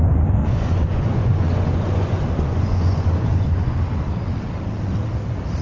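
Steady low wind rumble on the microphone of a camera mounted on a moving electric bike, with road noise underneath.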